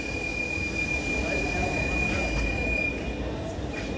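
Cairo Metro Line 1 train moving along the platform: a steady low rumble from the cars, with a single steady high-pitched whine that stops about three seconds in.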